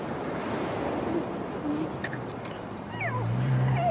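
Steady surf and wind noise. In the last second come a few short seagull calls that fall in pitch, over the low hum of an approaching car engine.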